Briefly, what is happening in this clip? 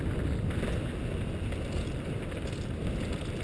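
Wind buffeting the microphone over the steady rumble and rattle of a mountain bike's tyres and frame on a fast descent of a rough dirt trail.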